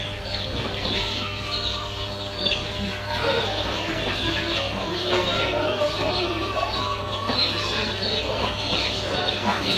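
A brood of young chicks cheeping continuously: many short, falling high peeps overlapping one another, with lower notes among them, over a steady low hum.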